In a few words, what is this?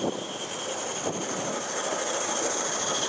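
model steam locomotive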